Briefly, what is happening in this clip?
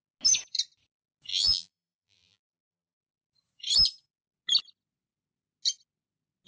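Buff-banded rail calls.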